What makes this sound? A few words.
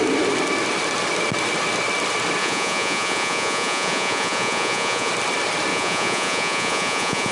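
machinery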